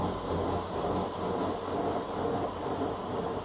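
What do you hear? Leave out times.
Water jets of an Aquatus Prime touchless car wash spraying onto a car: a steady, dense rush of water over a low machinery hum.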